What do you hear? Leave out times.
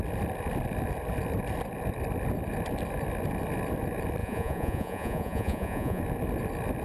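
Steady, loud wind rumble on the microphone of a camera mounted on a moving road bicycle, buffeting with the rider's speed.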